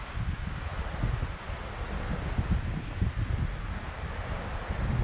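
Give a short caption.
Wind buffeting the camera microphone over the steady wash of surf breaking on the beach.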